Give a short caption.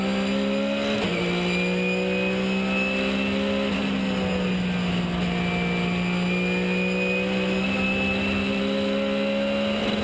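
Porsche 997 GT3 Cup race car's flat-six engine heard from inside the cockpit at racing speed.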